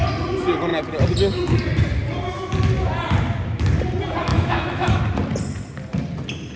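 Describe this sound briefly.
A basketball bouncing on a hardwood gym floor as players dribble and run, mixed with indistinct shouting from the players, all echoing in a large gym.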